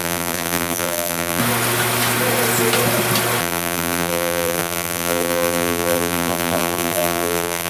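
Thick meat-and-onion masala simmering in a pot, giving a few soft pops over a steady low hum, with faint bird cooing in the background.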